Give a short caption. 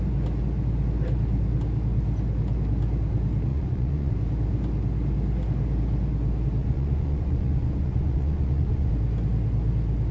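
Kenworth semi truck driving on the highway: a steady low engine drone and road rumble that stays even throughout.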